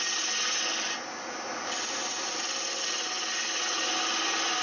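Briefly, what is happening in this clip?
A turning chisel cutting an ash blank spinning on a wood lathe: a loud hissing scrape of shavings coming off, broken by many short gaps as the tool is lifted and set back on the wood, over the low hum of the lathe.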